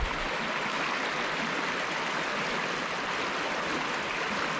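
Sipsey Fork river flowing: a steady, even rush of moving water.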